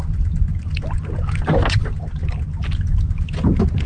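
Steady low rumble on a small wooden fishing boat at sea, with scattered small clicks and rustles of fishing line and tackle being handled. A louder knock or scrape comes about two seconds in.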